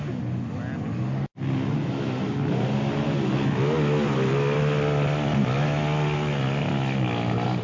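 Dirt bike engine running under load as a rider climbs a muddy trail, with voices of onlookers calling out over it. The sound breaks off briefly about a second in.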